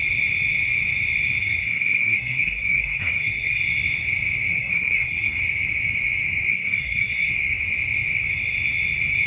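Night-time crickets and other insects singing: a steady, unbroken high trill, with a higher pulsed chirping that joins in several times.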